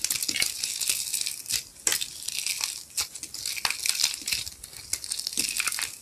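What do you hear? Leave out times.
Blue soap clay flecked with gold sequins being stretched, torn and squeezed by hand, giving a dense crackling and crunching.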